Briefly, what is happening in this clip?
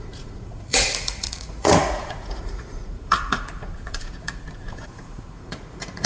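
A GFCI receptacle and its wires being handled in the metal wall box: scattered small clicks and rattles.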